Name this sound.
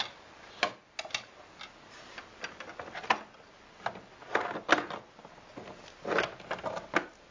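toy handling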